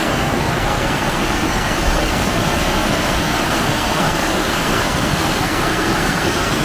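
Steady rushing of a creek swollen by floodwater after heavy rain, an even, unbroken hiss of water.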